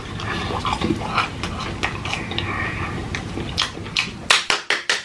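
Close-miked chewing of a ranch-dipped chicken McNugget, with soft wet mouth sounds. About four seconds in comes a quick run of sharp clicks, followed by a short hummed "mm" near the end.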